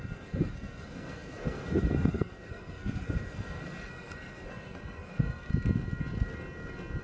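The last cars of a loaded coal train rolling through a road crossing: wheels clatter and thump over the crossing rails in uneven heavy clumps over a low rumble. A steady high ringing tone sounds above them.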